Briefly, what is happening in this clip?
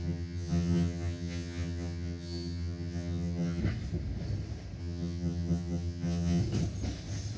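Passenger train coach running over the rails: a steady wheel rumble.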